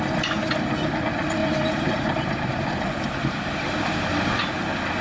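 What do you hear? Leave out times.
Heavy diesel earthmoving machinery running steadily, with a few sharp clanks scattered through it.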